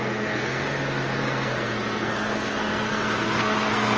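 Suzuki Jimny SJ413's 1.3-litre four-cylinder petrol engine running at a steady low speed as the small 4x4 drives closer, growing slowly louder toward the end.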